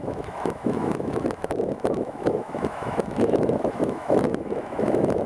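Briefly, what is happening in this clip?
Indistinct voices of players and spectators at a rugby match, talking and calling out over open ground.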